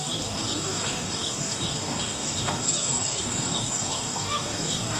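Outdoor wildlife ambience among trees: a steady high-pitched insect drone, with a short chirp repeated evenly about three times a second.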